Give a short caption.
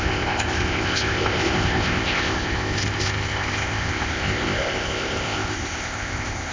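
Diesel engines of a mini bulldozer and a dump truck running steadily while working soil.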